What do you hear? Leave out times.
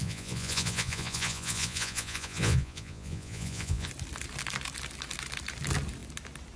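Foam-bead slime (floam) being pressed and squeezed by hand: a continuous fine crackling of the beads, broken by several louder squishy presses.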